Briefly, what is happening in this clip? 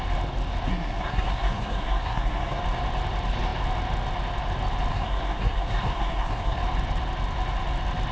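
Arriva SA133 diesel railbus running at speed, heard from inside the passenger cabin: a steady engine and rolling rumble.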